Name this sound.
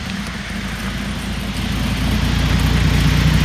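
truck engine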